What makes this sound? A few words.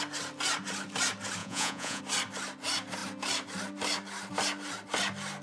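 handsaw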